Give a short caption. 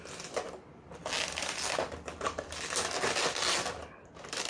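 Clear plastic blister packaging and a plastic bag crinkling and crackling as a Nendoroid figure is unpacked by hand. The sound comes in two longer bursts with quieter pauses between.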